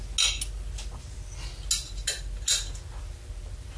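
A handful of short, sharp metallic clicks and clinks of hand tools being handled as a 5 mm tool is fetched, the loudest about half a second in and again near three seconds.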